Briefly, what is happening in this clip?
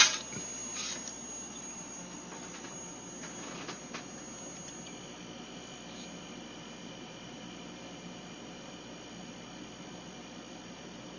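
Old 540 MB hard disk drive running open, with its lid off, while being read-scanned: a steady high whine over a low hum.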